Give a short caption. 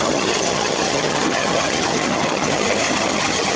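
Passenger trains running past on the line: a steady, loud rush of wheels on rail.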